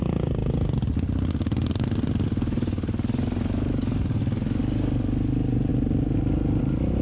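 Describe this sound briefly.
Sport quad (ATV) engine running under riding load, its pitch rising and falling as the throttle is opened and eased on a dirt trail.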